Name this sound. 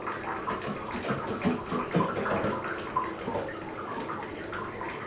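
bird bathing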